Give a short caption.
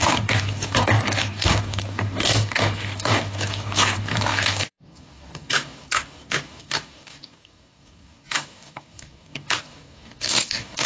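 Hands squeezing and pressing slime, giving sharp pops and crackles.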